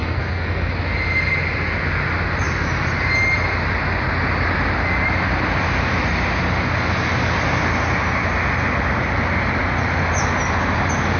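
Steady outdoor background hum of distant road traffic, with a few short high bird chirps around two to three seconds in and again near the end.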